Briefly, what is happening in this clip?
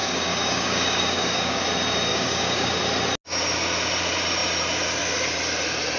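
Two-stroke engines of STIHL backpack mist blowers running steadily at high speed.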